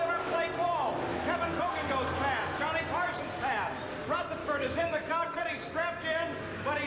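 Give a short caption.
Indistinct talking: voices run through without a break, but no words can be made out.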